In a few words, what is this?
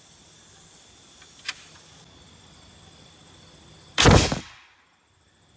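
air rifle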